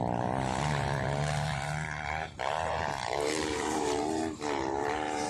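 Side-by-side UTV engines revving hard at high throttle as the machines climb a steep sand dune wall, the pitch sagging and rising with the load. The sound cuts out briefly about two and a half and four and a half seconds in and comes back at a different pitch.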